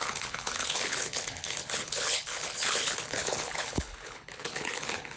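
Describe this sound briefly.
A Lego minifigure plastic blind bag crinkling as it is handled and torn open.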